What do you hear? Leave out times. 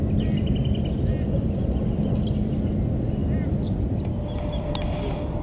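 Birds calling several times in short chirps and quick clusters of notes over a steady low rumble.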